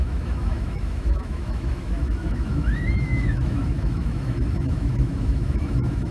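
Steam train of the Disneyland Railroad running along the track, heard from an open passenger car as a steady low rumble. About three seconds in, a short whistle-like tone rises and then falls.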